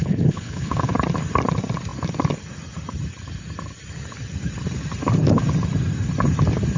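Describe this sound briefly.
Chromag Rootdown steel hardtail mountain bike rolling fast down a dirt singletrack: tyre noise and a constant clatter of small knocks and rattles from the bike over the trail, under a low rush of wind on the camera's microphone.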